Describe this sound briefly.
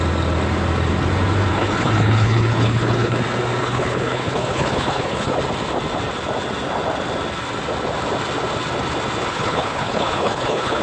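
Freshly tuned-up 1959 Evinrude Fastwin 18 hp two-cylinder two-stroke outboard running the boat at speed.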